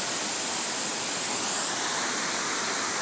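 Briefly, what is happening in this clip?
Small waterfall spilling down a rock face into a lake.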